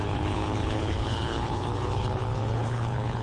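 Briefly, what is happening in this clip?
Triumph racing motorcycle's engine running hard at track speed, with wind rushing over the onboard microphone; the engine note rises and falls several times through gear changes.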